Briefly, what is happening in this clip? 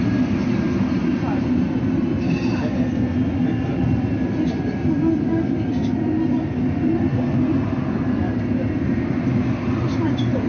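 Siemens B80 light-rail car heard from inside, running on the track and slowing into a station: a steady low rumble of wheels and running gear with a faint high whine and occasional clicks.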